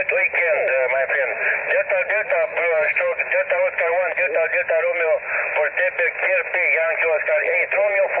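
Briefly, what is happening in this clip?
A distant amateur station's voice received on single sideband through a Yaesu FT-817 transceiver's speaker on the 20 m band: continuous talk with the thin, narrow sound of SSB radio audio.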